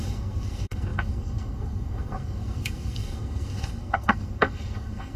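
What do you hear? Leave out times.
A person eating raw squid: soft chewing.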